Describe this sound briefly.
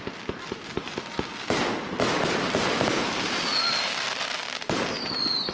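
Aerial fireworks shells bursting in rapid succession: many sharp bangs and crackling.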